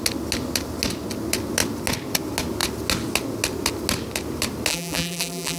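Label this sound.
airplane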